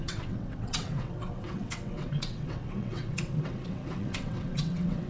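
Eating noises close to the microphone: chewing and smacking of the lips, heard as irregular sharp clicks about once or twice a second over a low steady hum.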